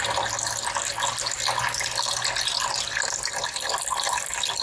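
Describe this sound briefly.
Water trickling and splashing steadily from small pipe spouts into the stacked basins of a tabletop cascade fountain.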